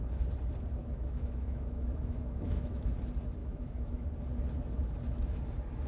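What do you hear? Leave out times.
2008 Blue Bird school bus driving at steady street speed, heard from the driver's seat inside the cab: a continuous low engine drone with road rumble.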